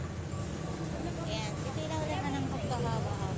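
Steady low rumble of road traffic, with a person's voice talking over it in the second half.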